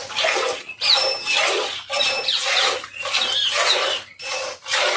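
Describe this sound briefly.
A cow's tongue licking a young calf's coat.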